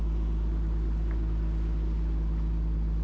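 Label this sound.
boat engine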